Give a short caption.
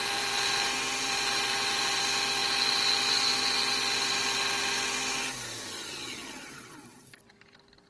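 Mini lathe running with a steady motor whine and a hiss of cutting while a mild-steel washer is turned down into a spacer.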